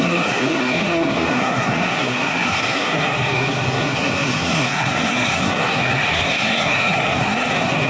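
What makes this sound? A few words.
turboprop airliner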